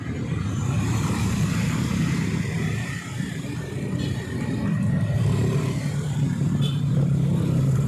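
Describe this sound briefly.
Busy road traffic: cars and motorcycles passing close by at low speed, engines running. The sound swells as each vehicle goes past.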